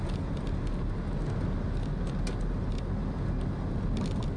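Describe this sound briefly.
Steady road and engine noise heard inside a moving car: a low, even rumble of tyres and engine.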